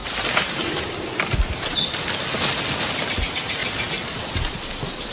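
Steady high-pitched chirring of insects, an even rapid pulse, with a few soft low thuds now and then.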